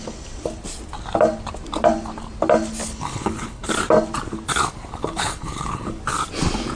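A small dog making short, faint grunts and whimpers, again and again, while trying to get a stick held crosswise in its mouth through a narrow gate.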